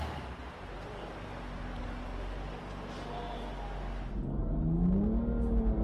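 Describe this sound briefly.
BMW M2's engine accelerating hard from a standing start, heard inside the cabin with road noise.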